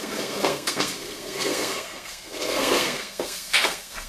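Office chair being pulled out and sat in at a desk: a series of knocks and scrapes of furniture, with rubbing and handling noise in between and two sharp knocks near the end.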